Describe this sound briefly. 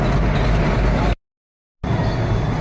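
Indian Railways diesel locomotive engine running with a steady, deep, low engine sound.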